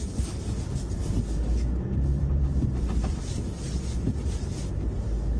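A 4x4's engine running and its tyres rolling through deep snow, heard from inside the cab: a steady low rumble with irregular crunching crackles.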